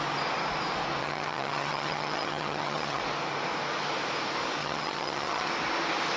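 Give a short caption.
Boeing 787's Rolls-Royce Trent 1000 turbofans at taxi idle.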